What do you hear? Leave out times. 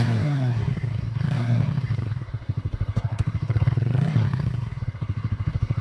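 Honda CBR150R's single-cylinder engine running just after being started, revved several times with the throttle so its pitch rises and falls between spells of idle.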